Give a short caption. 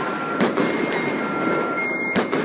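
Fireworks going off: about a dozen sharp bangs at irregular intervals, some in quick pairs, over a steady noisy background.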